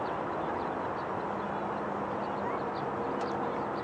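Steady outdoor background noise at a youth soccer field, with faint distant voices and many short high chirps; a low steady hum comes in about a second in.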